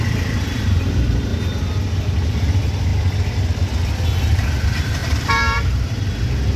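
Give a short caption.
Auto-rickshaw engine running with a steady low rumble, heard from inside the open cab amid traffic noise.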